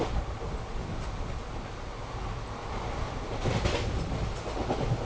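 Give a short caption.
ICF passenger coach of an express train running at high speed: a steady rumble of wheels and wind, with the wheels clattering over rail joints.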